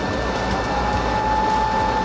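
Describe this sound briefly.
Steady fan-like hum of bench equipment.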